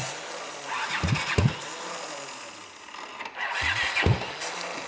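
Honda CX500 V-twin engine being cranked on its electric starter with starting fluid, catching in three short bursts of firing about every one and a half to two and a half seconds. It is the rust-filled, formerly seized engine struggling to run.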